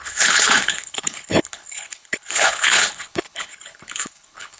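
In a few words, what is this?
wrapping paper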